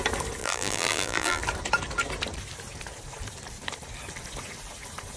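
Raw fish pieces slid with a metal ladle from a steel bowl into a pot of broth: several splashes and clinks of metal on metal in the first two seconds. After that, fainter liquid sounds as soup is scooped with the ladle into a bowl.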